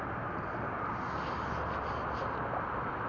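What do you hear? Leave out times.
Steady rubbing hiss of a hand smoothing Eternabond tape down over a solar panel's edge onto the van roof.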